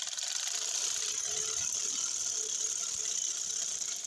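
Sewing machine running at a steady, fast stitching speed as it sews a seam through cotton suit fabric, starting abruptly.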